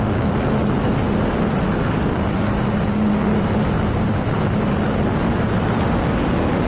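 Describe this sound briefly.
Onboard sound of an E-flite Night Timber X electric RC plane in flight: the steady hum of its motor and propeller, with a low tone that wavers slightly, under loud wind rush on the camera's microphone.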